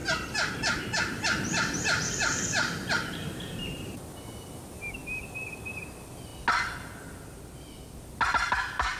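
Hand-held turkey call worked by a hunter: a run of short, evenly spaced turkey-like notes, about four or five a second for some three seconds. One sharp single note follows a little past the middle, then a quicker run of notes near the end. Faint bird chirps sound in the lull.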